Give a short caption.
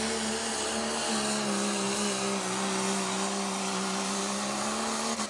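2002 Dodge Ram's Cummins turbo-diesel inline-six running flat out under full load while pulling a weight-transfer sled, its pitch sagging slightly as the sled bears down.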